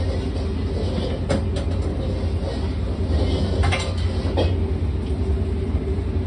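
Wooden rolling pin rolling out momo dough on a steel counter, with a few sharp knocks, over a steady low hum.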